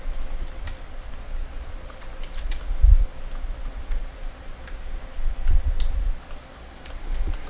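Computer keyboard and mouse being worked: scattered, irregular clicks over a low rumble.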